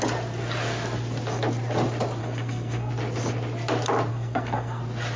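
Papers and small objects being handled on a tabletop: a scatter of rustles and light knocks over a steady low hum.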